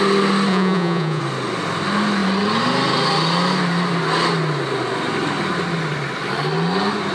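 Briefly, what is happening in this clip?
Off-road 4x4's engine revving up and dropping back again and again as the throttle is worked, its pitch falling and rising several times.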